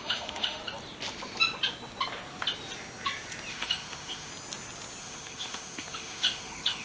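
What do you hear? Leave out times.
Birds chirping.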